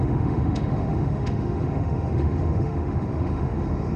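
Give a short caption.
Steady engine and road noise of a car travelling along a highway.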